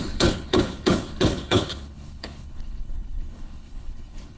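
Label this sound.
hammering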